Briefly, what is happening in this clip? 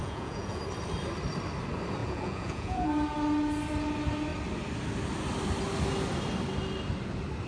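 Vande Bharat Express electric multiple-unit train passing close by: a steady rumble of wheels on rail with rapid clicks over the rail joints.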